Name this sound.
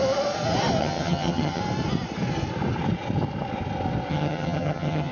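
electric dirt bike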